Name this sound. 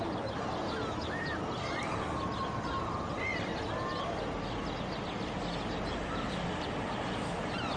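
bird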